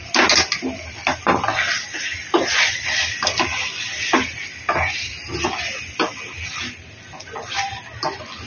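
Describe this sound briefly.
Wooden spatula stirring fried chicken koftas through thick masala in a metal pan, with short scrapes and knocks against the pan.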